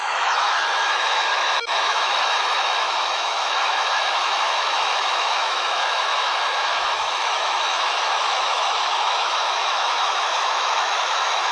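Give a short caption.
FM static hissing steadily from the speaker of a Kenwood TH-D72A handheld transceiver, its squelch open on the SO-50 satellite downlink.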